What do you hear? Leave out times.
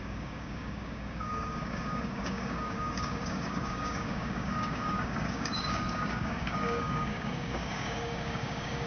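Caterpillar excavator's diesel engine running steadily as it works demolition debris, with a backup alarm beeping in two spells.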